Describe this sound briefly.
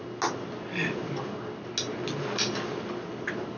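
Irregular soft clicks and taps, about ten of them, made by a person signing with their hands and mouth, over a steady low room hum.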